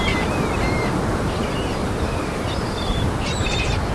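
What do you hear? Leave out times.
Steady rush of lake waves washing against the shore, with several bursts of short, high chirping bird calls over it.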